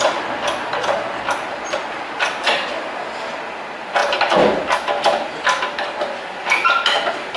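Hydraulic shop press pushing a car's drive shaft out of the wheel hub and bearing in a steering knuckle: a run of irregular metallic clicks and ticks, with a louder knock about four and a half seconds in.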